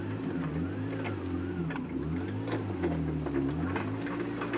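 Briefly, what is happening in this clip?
Hyster forklift engine running steadily.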